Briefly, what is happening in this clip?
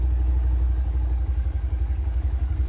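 Suzuki SV650X's 645 cc V-twin idling steadily through its stock exhaust while still cold.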